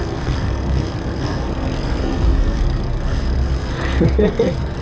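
A spinning reel being cranked as a hooked burbot is reeled in, over the steady hum of the ice shack's furnace.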